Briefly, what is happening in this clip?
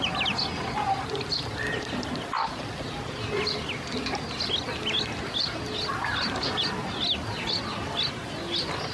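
Ducklings peeping: a steady stream of short, high calls that slide downward in pitch, many voices overlapping.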